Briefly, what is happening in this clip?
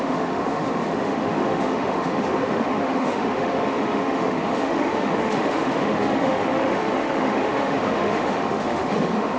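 Steady running noise of an electric commuter train heard from inside the carriage as it travels at speed: an even rumble of wheels on the rails with a faint steady hum and a few light clicks over rail joints and points.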